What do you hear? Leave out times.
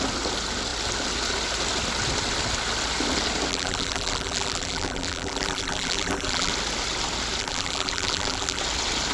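Water of a small rocky stream cascading and splashing over stones: a steady, loud rushing.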